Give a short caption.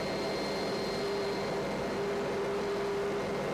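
Helicopter engine and rotor noise heard from inside the cabin: a loud, steady drone with a constant high whine over it.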